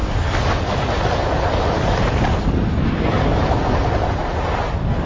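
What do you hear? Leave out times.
Wind rushing over the microphone, with skis scraping across packed, groomed snow during a downhill run.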